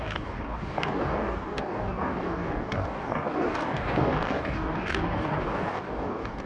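A cat crunching dry kibble, a run of short, crisp, irregular crunches, over steady wind noise and the sea at the shoreline.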